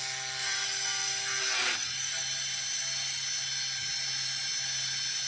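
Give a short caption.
Homemade CNC router's spindle motor whining steadily as its small end mill cuts into fibreboard.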